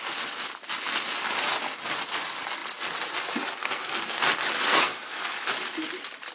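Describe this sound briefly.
Plastic packaging crinkling and rustling as a grey plastic mailer bag is pulled open and the plastic-wrapped garment inside is handled.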